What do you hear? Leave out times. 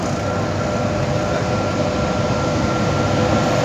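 VL80K twin-section electric locomotive passing close with a loaded coal freight train.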